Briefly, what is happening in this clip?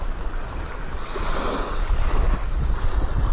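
Wind buffeting the microphone in a steady low rumble, with small waves washing up on a sandy shoreline in soft swells of hiss.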